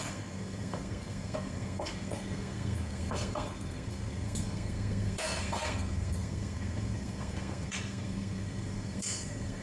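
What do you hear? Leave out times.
Espresso machine steam wand hissing.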